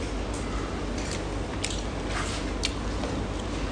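Close-up eating sounds: a handful of short wet clicks and smacks from chewing and from fingers working rice and curry, over a steady low hum.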